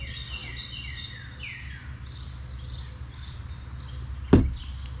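A songbird singing a quick run of down-slurred chirps for the first two seconds, over a steady low outdoor rumble. A single sharp knock comes about four and a half seconds in.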